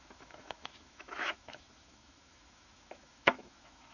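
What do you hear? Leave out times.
Scattered short scrapes and knocks with quiet gaps between them.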